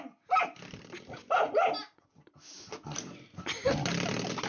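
A dog barking at a spring door stop: four short, sharp barks in the first two seconds, then a longer rough, noisy sound about four seconds in.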